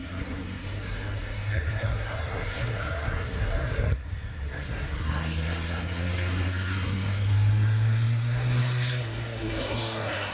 Lillingstone Dayrell with Luffield Abbey, UK - british motorcycle grand prix 2013 ...
motogp fp2 2013 ...
Towcester, UK